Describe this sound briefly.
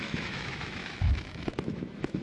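Fireworks display: a rapid, irregular barrage of bangs and crackles with stretches of hiss between them.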